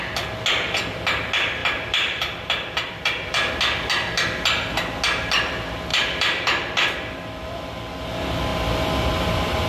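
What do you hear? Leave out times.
Chipping hammer knocking slag off an overhead stick weld on a galvanized steel beam.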